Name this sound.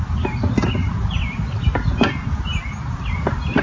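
wind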